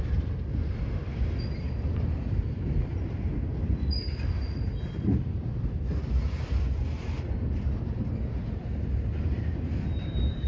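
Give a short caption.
Freight train flatcars rolling steadily past with a continuous low rumble of steel wheels on rail. Several brief high-pitched wheel squeals ring out over it.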